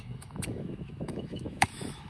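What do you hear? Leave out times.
A basketball bouncing on an outdoor hard court as it is dribbled, a string of sharp, irregularly spaced bounces.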